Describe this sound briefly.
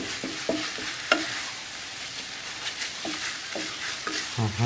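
Diced sausage, onion, tomato and bread crumb sizzling in a frying pan, with a wooden spatula stirring and scraping across the pan's bottom in irregular strokes.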